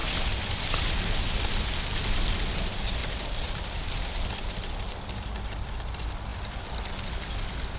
Sudeikių sen., Lithuania, dried oak
dried oak leaves in the wind